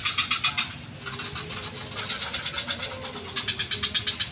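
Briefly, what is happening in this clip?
Frogs calling in a swamp.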